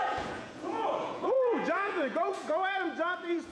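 A man's voice making a quick run of short wordless calls, each rising and falling in pitch, about three a second, from about a second in.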